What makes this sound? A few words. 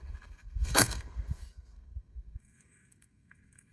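wind noise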